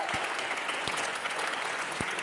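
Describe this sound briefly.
A crowd applauding.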